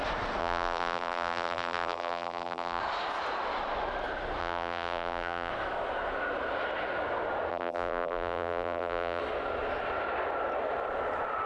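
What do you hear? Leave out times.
Jet airliner's engines, loud and steady.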